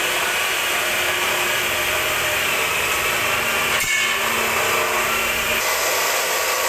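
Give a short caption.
Steady, loud power-tool noise of steel being worked in a metal workshop.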